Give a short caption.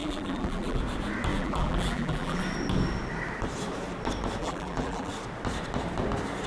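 Chalk writing on a chalkboard: short scratching strokes and light taps as letters are formed.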